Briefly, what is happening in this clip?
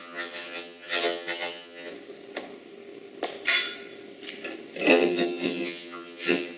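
Plastic toy teapot, cups and dishes clicking and clattering as a toddler handles them: irregular light knocks.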